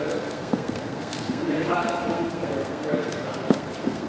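Indistinct talking among a group of people in a sports hall, with scattered light taps and knocks throughout.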